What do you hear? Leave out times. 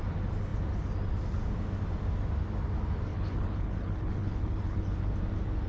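Scania V8 530S truck under way: the V8 diesel engine runs with a steady low drone, mixed with road noise.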